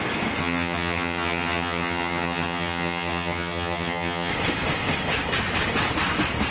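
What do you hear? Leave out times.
Long container freight train of flat wagons rolling past at speed, its wheels clattering steadily over the rail joints.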